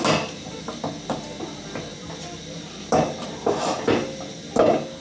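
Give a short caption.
A cooking spoon scraping and knocking against an aluminium pot as stiff ugali (maize-flour dough) is turned and pressed when it is nearly cooked.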